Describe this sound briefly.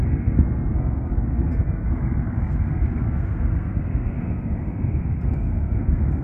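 River water flowing steadily: a continuous low, even rush of moving water with a few faint ticks.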